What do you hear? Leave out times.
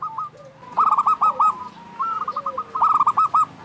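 Zebra dove (perkutut) cooing.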